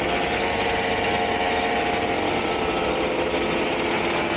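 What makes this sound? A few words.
motorcycle engine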